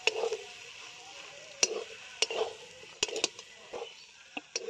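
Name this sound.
spatula and wok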